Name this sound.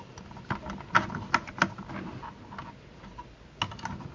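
model car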